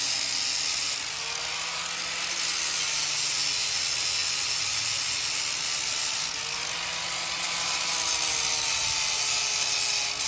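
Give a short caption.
Angle grinder grinding a flux-core weld bead smooth on steel, a steady high-pitched hiss over the motor's whine. The motor's pitch sags and recovers a few times as the disc is pressed harder or eased off.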